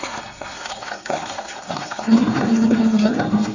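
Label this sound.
water dispenser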